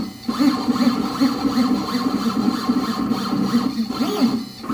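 Shapeoko 3 CNC mill's stepper motors whining as the gantry drives a marker through short back-and-forth drawing moves, the pitch rising and falling with each move, with a couple of brief pauses.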